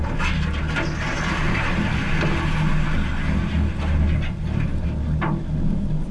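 Small boat's motor running steadily at a low hum while under way, with a few sharp knocks and a brief rushing noise over it.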